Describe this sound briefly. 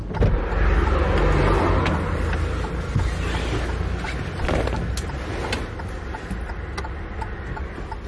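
Sounds inside a car.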